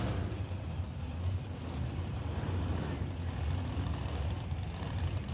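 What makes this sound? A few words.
monster truck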